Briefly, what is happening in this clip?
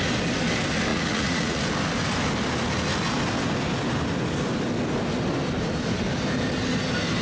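Intermodal freight train of double-stack container well cars and trailer flatcars rolling past at steady speed: a continuous loud rumble and clatter of steel wheels on the rails.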